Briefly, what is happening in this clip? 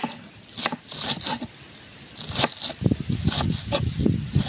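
A kitchen knife chopping leafy greens on a wooden cutting board.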